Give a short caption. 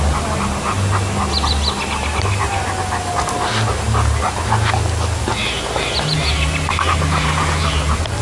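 A dog panting, faint, with a few faint high chirps in the background.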